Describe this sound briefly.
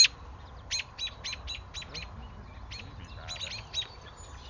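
American robins giving many short, sharp alarm calls at irregular intervals.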